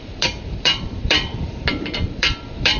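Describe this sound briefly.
Electric drill with a masonry bit boring into a concrete wall top, running steadily and loudly.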